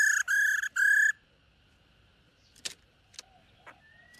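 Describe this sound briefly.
Black-throated laughingthrushes calling.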